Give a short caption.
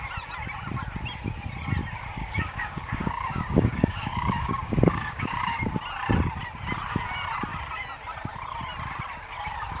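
A large flock of waterfowl calling continuously, many overlapping calls at once.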